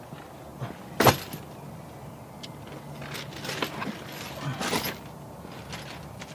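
Metal hand tools clinking and rattling while working on a bolt under the dashboard, with one sharp clank about a second in and two short bursts of rattling later.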